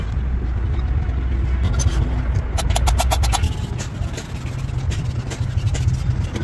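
An engine running steadily with a low rumble that steps up somewhat about two thirds of the way in. A quick run of sharp clicks sounds about two and a half seconds in.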